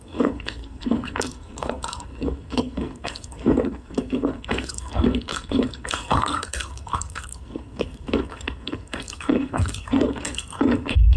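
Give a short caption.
Close-miked biting and chewing of a hard, crumbly pink slab.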